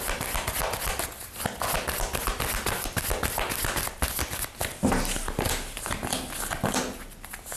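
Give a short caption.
Tarot cards being shuffled by hand: a quick, uneven run of papery card clicks and slides that pauses briefly a couple of times, with cards laid out on a tabletop.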